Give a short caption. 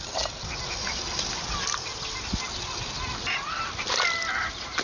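Poultry calling intermittently in the background.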